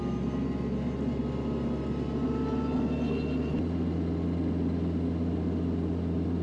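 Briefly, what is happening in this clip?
TYM 474 tractor's diesel engine running under work.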